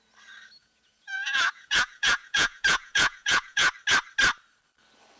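A hand-held turkey call worked in a run of about nine evenly spaced yelps, roughly three a second, imitating a hen turkey to draw a gobble.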